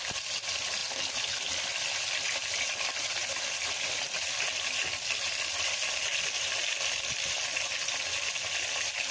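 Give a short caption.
Raw chicken pieces frying in hot oil just after going into the pot: a steady sizzling hiss with fine crackling throughout.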